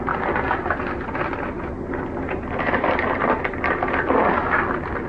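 Parchment baking paper crinkling and rustling under the hands as it is rolled and folded tightly into a parcel: an irregular run of soft crackles, a little busier about two and a half to three and a half seconds in.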